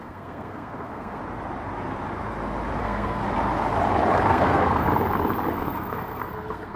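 A motor vehicle driving past, its engine and tyre noise building steadily to a peak about four and a half seconds in, then fading.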